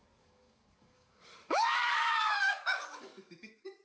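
Near quiet for almost two seconds, then a sudden loud, high-pitched scream that shoots up in pitch and holds for about a second, breaking into laughter.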